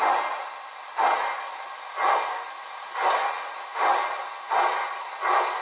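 Steam exhaust chuffs from the sound decoder of a Hornby DCC model of the LMS 'Duchess of Montrose', heard through the model's small speaker as it runs slowly along the track. Each chuff starts sharply and fades. They come about once a second, then quicken a little about halfway through as the loco picks up speed.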